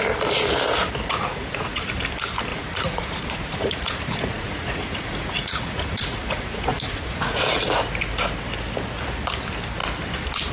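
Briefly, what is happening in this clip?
Close-miked wet eating of saucy braised pork: chewing with many sharp mouth and lip clicks, broken by several longer, louder slurps as pieces are sucked in from chopsticks.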